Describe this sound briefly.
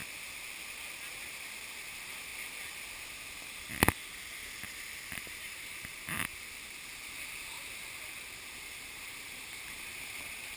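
Steady rush of a waterfall and whitewater cascading over boulders.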